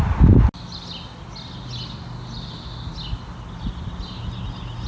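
Wind buffeting the microphone with a low rumble, cut off abruptly under a second in; after that, faint birds chirping in many short calls over a low steady hum.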